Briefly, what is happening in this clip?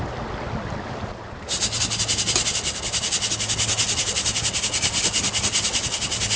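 A hand-held mesh roaster shaken over a campfire, its load of small grains rattling and swishing against the mesh.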